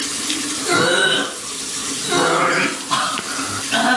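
Water running from a tap into a sink, with a woman retching over it twice, about a second in and again past the middle.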